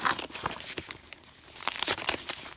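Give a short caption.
Paper-wrapped gauze pad packets and the kit's clear plastic pockets being handled and shuffled, rustling and crinkling unevenly with many small sharp clicks.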